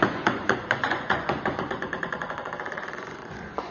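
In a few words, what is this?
table tennis ball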